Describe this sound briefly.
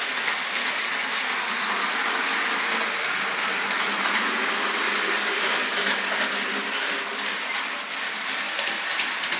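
Model train running on the layout's track: a steady whir with fine, rapid clicking of the wheels on the rails.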